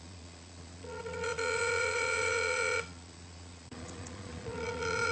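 Telephone ringback tone heard faintly through a flip phone's earpiece while a call is being placed. One ring lasts about two seconds, starting about half a second in, and a second ring near the end is cut short as the call is answered.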